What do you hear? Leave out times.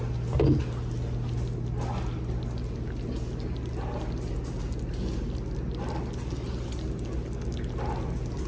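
Glass slow-cooker lid being lifted off and handled.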